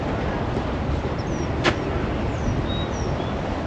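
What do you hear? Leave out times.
Steady outdoor background noise with scattered sharp clicks.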